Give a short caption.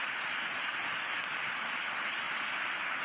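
Audience applauding, a dense, steady clapping that carries on without a break.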